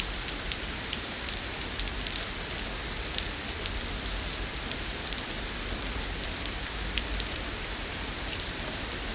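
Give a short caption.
Heavy rain falling steadily, with many sharp drop hits scattered through the constant hiss.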